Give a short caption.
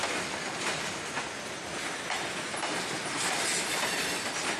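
Freight cars (tank cars, gondolas and covered hoppers) rolling slowly past. The steel wheels click and clank irregularly over the rail joints, over a steady rumble, with a faint high squeal from the wheels.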